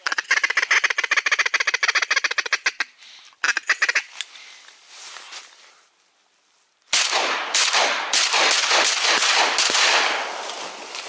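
A duck quacking in a fast run of calls for about three seconds, with a shorter burst a second later. About six and a half seconds in comes a sudden loud shotgun shot, then several more sharp cracks and a noisy wash that fades away: shots at a flying duck.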